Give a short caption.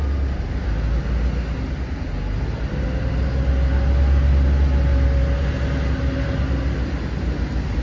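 Inside a city bus.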